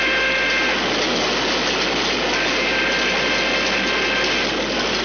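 Horn-like alarm sounding two long, steady blasts over a continuous hiss of escaping steam: the first blast ends about half a second in, the second runs for about two seconds from midway.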